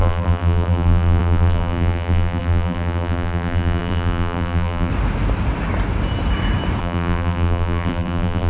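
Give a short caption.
Town ambience: a steady rumble of background road traffic.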